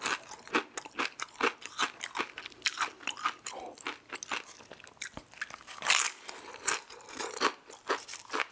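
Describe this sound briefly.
Close-miked crunching and chewing of thin, fragile tortilla chips, some loaded with queso dip. The crackling runs on irregularly.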